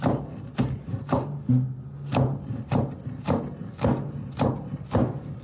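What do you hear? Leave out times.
Chinese cleaver chopping green onions on a wooden cutting board.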